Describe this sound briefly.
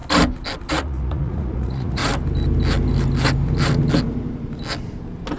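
Craftsman cordless driver running in bursts to drive screws into a door speaker bracket.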